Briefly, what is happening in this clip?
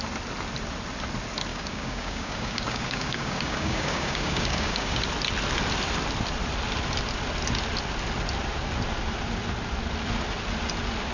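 Rain falling on a car's windshield and roof, heard from inside the cabin, over the low steady hum of the car moving slowly on wet pavement.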